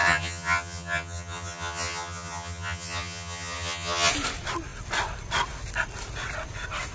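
Short, irregular breathy puffs, two or three a second, the strongest just after the start.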